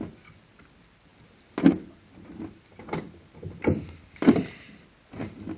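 Clutch pedal and newly fitted clutch linkage of a second-generation Chevrolet Camaro being worked in and out, giving a run of uneven knocks and clunks that starts about one and a half seconds in, roughly one every half to one second.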